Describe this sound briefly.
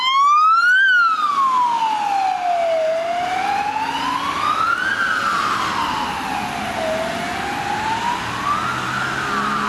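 Wailing sirens of Belgian emergency vehicles, the pitch sliding slowly up and down. First an ambulance's siren heads away.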